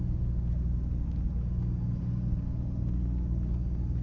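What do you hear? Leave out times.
Steady low rumble with a constant machine hum underneath, and a few faint clicks.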